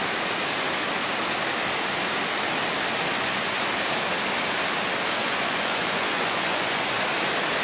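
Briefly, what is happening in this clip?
Waterfall rushing: a steady, even roar of falling water that grows slightly louder as it is approached.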